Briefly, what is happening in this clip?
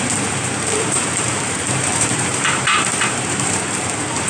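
Semolina-coated corn cutlets shallow-frying in oil in a nonstick pan over a low flame: a faint, steady sizzle with light crackling.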